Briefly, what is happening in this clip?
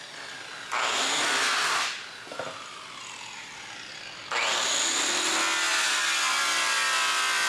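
High-speed rotary polisher with a yellow compound-loaded buffing wheel running against an aluminum driveshaft: a steady motor whine with a rubbing hiss.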